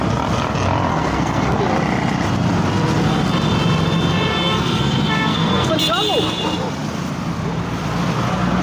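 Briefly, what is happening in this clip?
Steady low rumble of a motor vehicle's engine running.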